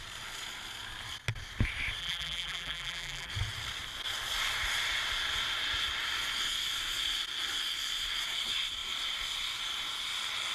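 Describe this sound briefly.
Fire hose spraying water onto a burnt-out car's hot body.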